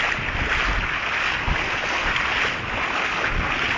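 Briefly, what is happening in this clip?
Passenger train running along the line, heard from inside the carriage: a loud, steady rushing noise with an uneven low rumble underneath.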